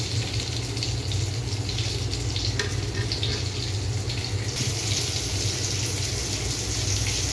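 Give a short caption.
Thick dal simmering and bubbling in a steel pot, a steady hiss, with a spoon now and then scraping or knocking against the pot as it is stirred.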